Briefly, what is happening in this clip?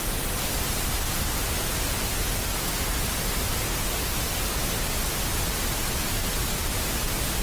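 Steady white noise: an even hiss that does not change.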